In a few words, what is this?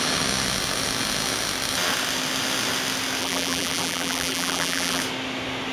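welder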